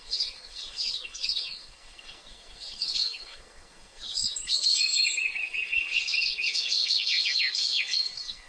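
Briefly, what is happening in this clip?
Several birds singing and calling over one another: high chirps, fast trills and held whistled notes.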